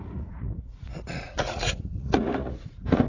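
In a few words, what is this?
rifle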